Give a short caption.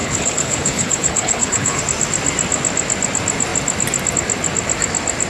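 Steady outdoor background noise, a dull even hum and hiss with no distinct event, with a faint, rapidly pulsing high tone running through it.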